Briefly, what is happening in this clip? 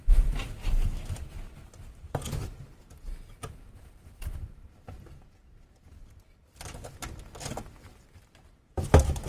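Degus rustling and scrabbling through hay and shredded paper bedding in irregular bursts, with two heavier thumps.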